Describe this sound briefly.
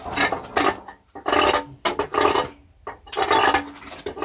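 Steel trowel scraping and spreading wet plaster across a cinder-block wall in repeated rasping strokes, with scoops of plaster from a basin between them.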